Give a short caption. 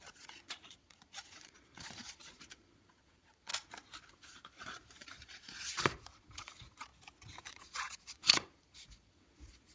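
Irregular rustling, scraping and handling noise as a paper-tube egg-drop contraption with straw legs is handled up close.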